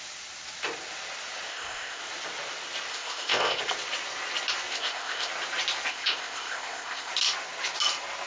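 Onions frying in hot mustard oil sizzle steadily as ground masala paste is scraped in from a bowl and stirred with a spatula. Knocks and scrapes of the spatula and bowl on the pot come through the sizzle; the loudest is about three and a half seconds in.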